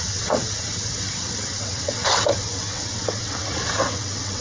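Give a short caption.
A few sharp clicks and knocks.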